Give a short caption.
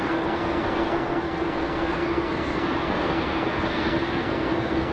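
Boeing 747-8i's four GEnx-2B turbofan engines running at low taxi thrust as the jet rolls onto the runway: a steady rushing noise with a constant droning tone.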